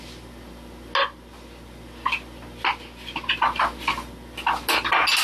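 Light clicks and knocks of kitchenware being handled on a counter. There is one sharp tap about a second in, like a spoon against the blender's travel cup, then scattered small clinks that bunch up near the end.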